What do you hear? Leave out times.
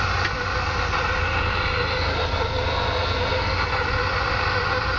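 Kenworth T2000 heavy truck heard from inside the cab while driving downhill: a steady diesel engine drone mixed with road noise.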